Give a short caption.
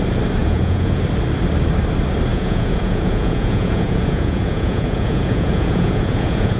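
Cessna 172's piston engine and propeller running steadily, heard from inside the cabin with a steady rush of air, the engine note shifting in pitch a few times on approach to land.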